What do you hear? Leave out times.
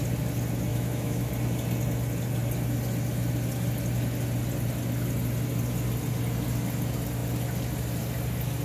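Aquarium pumps and filtration running: a steady low hum with a continuous wash of moving water.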